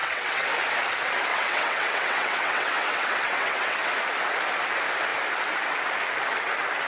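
A large studio audience applauding, a dense steady clapping that starts suddenly and eases slightly toward the end.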